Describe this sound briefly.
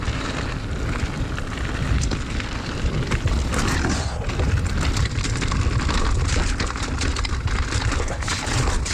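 Mountain bike rolling down a gravel singletrack: steady wind buffeting on the chest-mounted camera's microphone, with the tyres crunching over loose stones and small rattles and knocks from the bike.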